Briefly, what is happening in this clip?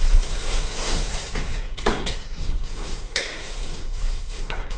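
Clinks and rustles of handling at a breakfast table: a fork on a plate and objects moved at a wooden sideboard, over a steady low hum.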